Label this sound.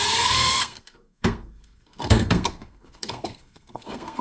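drill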